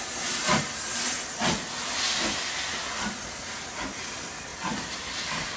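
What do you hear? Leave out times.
LNER B12 4-6-0 steam locomotive moving off with its train.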